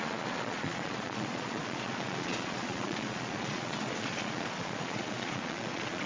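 An insect chirping outdoors in a high, thin, evenly pulsing trill, starting about half a second in. A faint outdoor background runs underneath.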